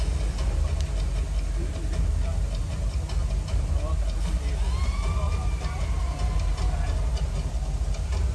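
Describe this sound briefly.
Steady, loud rushing of water pouring from an overhead rain effect onto a pool, heavy in low rumble, under the scattered chatter of a large seated crowd.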